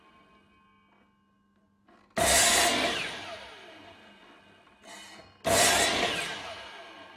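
Mitre saw cutting through a wooden strip twice, about three seconds apart. Each cut starts suddenly and loudly, then fades as the blade spins down with a falling whine.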